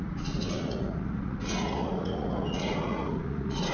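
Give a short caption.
Irregular metallic clinks and scrapes of a pipe wrench being worked on a metal sprinkler pipe fitting overhead, over a steady low hum.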